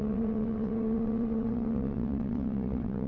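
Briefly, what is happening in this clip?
Benelli TNT 600i motorcycle's inline-four engine running at steady highway cruise, heard from the rider's seat with wind noise. The engine note climbs slowly as the bike pulls.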